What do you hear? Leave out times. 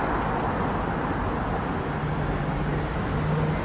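A creek flows quietly.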